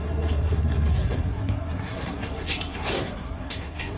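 A person eating rice-noodle soup: a few short slurps of noodles with chewing. A low rumble underneath fades out about one and a half seconds in.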